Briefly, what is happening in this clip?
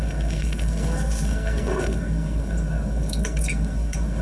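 Light clinks and taps of glass lab bottles and cylinders being handled on a bench.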